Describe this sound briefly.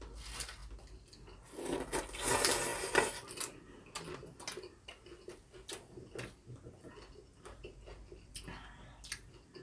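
People eating beef rib soup: three loud slurps of noodles and broth, spread over the stretch, with quieter chewing and the light clink of chopsticks and spoons on ceramic bowls in between.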